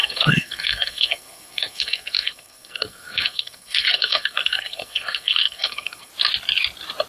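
Typing on a computer keyboard: irregular runs of quick key clicks broken by short pauses.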